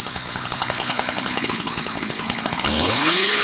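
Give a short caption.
Husqvarna two-stroke chainsaw cutting through a felled pine trunk.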